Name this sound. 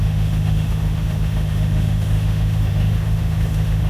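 diesel engine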